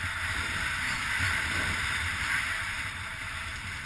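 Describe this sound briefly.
Steady rushing wind noise on the microphone over a low rumble during a kite-ski run in storm-strength wind, easing briefly a few times.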